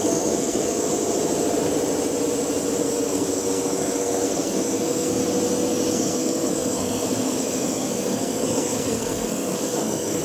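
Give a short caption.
Spray-foam insulation equipment running: a steady machine hum under a strong hiss of air.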